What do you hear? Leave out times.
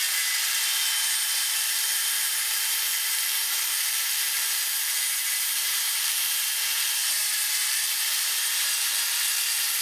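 Handheld Chicago Electric circular saw running steadily and cutting through plywood, a continuous high whine.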